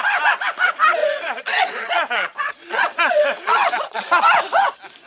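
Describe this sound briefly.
Several men laughing in repeated fits.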